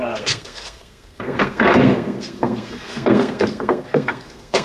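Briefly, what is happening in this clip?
Speech.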